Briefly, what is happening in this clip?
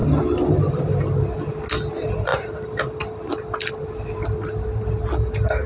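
A person chewing with the mouth close to the microphone, with many short sharp clicks scattered through, while picking apart fried mackerel with the fingers; a faint steady hum runs underneath.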